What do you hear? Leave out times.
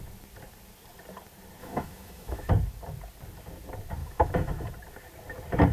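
Choppy water slapping and knocking against a plastic sit-on-top kayak hull: irregular thumps and splashes, heavier in a few clusters.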